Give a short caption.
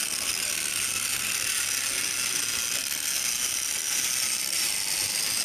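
Electric drive motor and gearbox of a radio-controlled trial truck running as it crawls through shallow water over rocks, with a faint rising and falling whine over a steady hiss.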